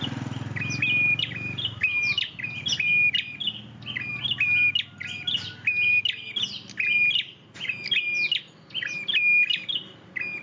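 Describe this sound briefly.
Caged prinia (prenjak) calling vigorously and nonstop.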